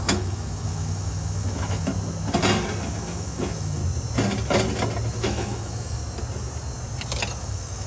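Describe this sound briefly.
Sheet-metal cover of a breaker panel being fitted back onto the box: scattered light metallic clicks, scrapes and knocks, over a steady low hum.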